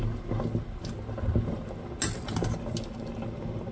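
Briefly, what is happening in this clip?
Metal ladle stirring soup in a stainless steel pot: soft liquid sloshing.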